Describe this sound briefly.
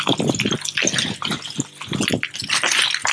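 Boots scrambling over loose rock and scree, stones clicking and clattering in quick irregular knocks.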